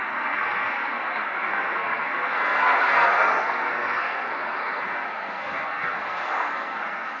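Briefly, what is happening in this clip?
Boeing 757 twin jet engines on landing approach and passing close over the runway: a steady jet rush with a thin high whine.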